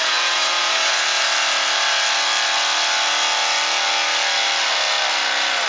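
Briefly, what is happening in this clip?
Gas-engined Dodge Ram pickup running at full throttle while pulling a sled, a loud steady din.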